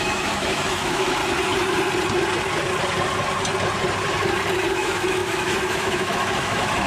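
Sapphire washing plant running steadily: an even mechanical drone with a held hum.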